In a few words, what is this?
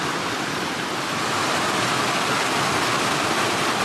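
creek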